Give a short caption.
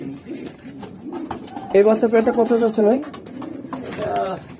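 Giribaz domestic pigeons cooing, a low warbling coo.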